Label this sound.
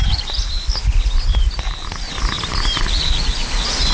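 bird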